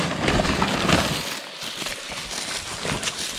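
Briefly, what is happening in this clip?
Rustling and handling noise of a fabric backpack being opened and rummaged through by hand, in irregular bursts with clusters of small clicks and scrapes.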